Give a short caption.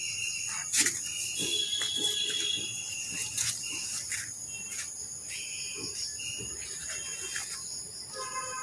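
Evening insect chorus: crickets and other insects chirring steadily at a high pitch.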